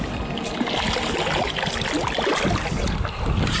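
Wind on the microphone over water sloshing in the shallows, with short splashes and clicks as a small hooked snook is brought in close to the bank.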